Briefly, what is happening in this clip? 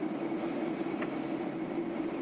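Steady cabin drone of a Boeing 767-300 airliner in flight, heard inside the cabin over the wing.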